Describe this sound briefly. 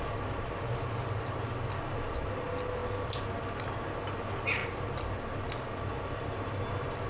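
Close-miked mouth sounds of someone eating luchi and alur dum: chewing with scattered short, sharp wet clicks and lip smacks, a few of them louder.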